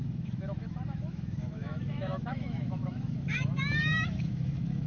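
A steady low engine drone, like a motor vehicle idling close by, under faint background chatter. About three seconds in, a voice rises in a brief high-pitched exclamation, the loudest sound here.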